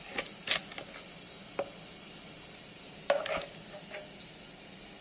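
Wooden spoon knocking and scraping pieces of fried fish around a frying pan: a few sharp knocks in the first second, another a little later, a longer scrape past the middle and one more near the end, over a faint steady sizzle of hot oil.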